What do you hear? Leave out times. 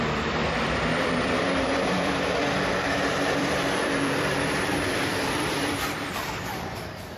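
4x4 diesel pickup truck pulling at full throttle.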